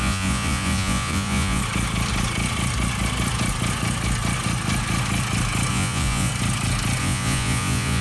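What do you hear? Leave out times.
Hercules Wankel motorcycle's single-rotor, fan-cooled rotary engine running steadily at idle, a fast, even exhaust pulse.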